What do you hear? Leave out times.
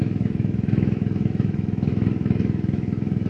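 An engine running steadily at a constant speed, a low drone.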